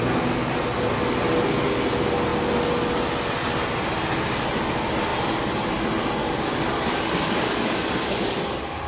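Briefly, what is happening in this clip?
Diesel locomotives running past, a steady mix of engine noise and wheel and rail sound.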